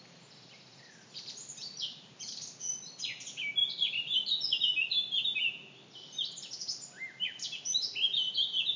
birds chirping in a forest
nature, bird, forest-birds, field-recording, bird-chirping, bird-chirp, birdsong, birds, forest